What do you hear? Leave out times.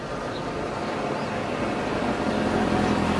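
A motor vehicle passing by.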